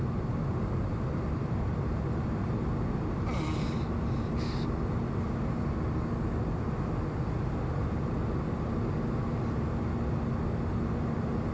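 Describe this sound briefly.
Steady in-flight cabin noise of an Airbus A320 heard from a window seat over the wing: an even, low rumble of engine and airflow with a faint steady hum.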